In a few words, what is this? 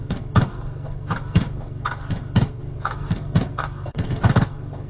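ticking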